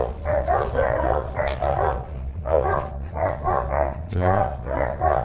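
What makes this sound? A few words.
dog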